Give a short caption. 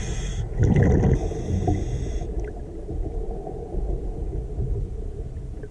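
Scuba diver's regulator breathing, heard underwater through a mask-mounted camera.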